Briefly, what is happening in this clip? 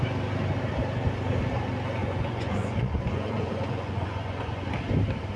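Steady low drone of a road vehicle's engine with road noise, heard from on board while it drives.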